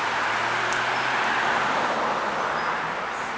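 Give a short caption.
A vehicle passing by.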